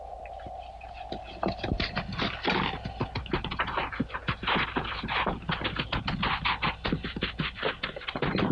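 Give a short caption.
A whip lashing a man in a flogging.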